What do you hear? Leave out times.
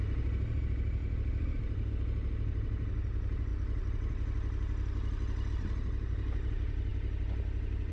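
KTM 1290 Super Adventure R's V-twin engine running steadily at idle and low speed, a constant low engine note with no change in revs.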